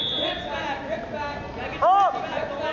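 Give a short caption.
Voices of coaches and spectators calling out in a gym hall during a wrestling bout.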